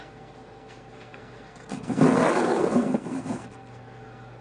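Scraping, rustling handling noise from the camera being swung across to a new part of the whiteboard. It comes about two seconds in and lasts about a second and a half, over a low steady room hum.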